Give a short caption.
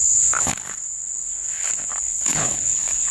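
Steady high-pitched insect chorus from the riverside vegetation, with a few short knocks and scuffs from someone scrambling on the bank.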